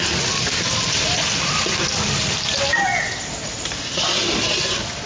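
Chopped onions sizzling in hot oil in a pan, a steady frying hiss with scattered crackles.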